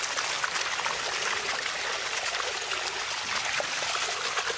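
Water poured in a steady stream over a woven basket tray of eels, splashing over and through them as they are rinsed.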